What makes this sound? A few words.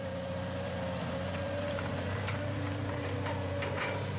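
excavator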